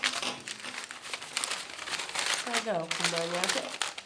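Paper being crumpled and rustled in the hands, a dense run of crackles, with a brief voice sound about three seconds in.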